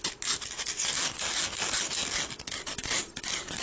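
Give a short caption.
Metal scissor blades opening, closing and sliding against each other, a quick irregular run of snips and scrapes.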